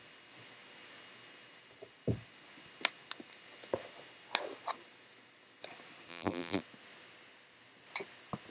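Irregular small clicks and taps, about fifteen at uneven spacing, with a duller knock about two seconds in and a few brief rustles.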